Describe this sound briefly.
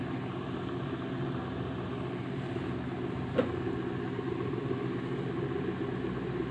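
Small 5-volt DC motor salvaged from an old CD drive running steadily, driving a belt to a large pulley wheel: a continuous whirring hum.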